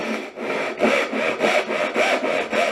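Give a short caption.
Backsaw cutting dovetails by hand in an alder board: several bouts of quick, even rasping strokes with short pauses between them.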